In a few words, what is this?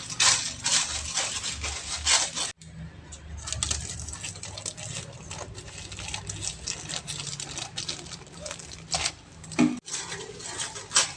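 plastic bag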